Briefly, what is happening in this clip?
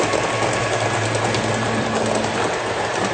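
HO-scale Roco DB class 110 model electric locomotive running with a train of coaches: a steady small-motor whine, with the wheels clicking over rail joints and points.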